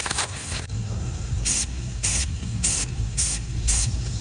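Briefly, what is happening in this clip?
Aerosol spray-paint can sprayed in short bursts of hiss.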